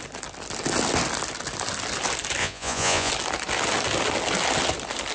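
Plastic packaging around a pack of yarn skeins crinkling continuously as it is handled, with a few sharper snaps.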